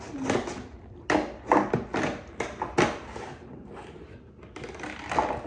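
Cardboard box being pulled open by hand: a run of sharp cardboard cracks and rips, loudest in the first half, with a last crack near the end.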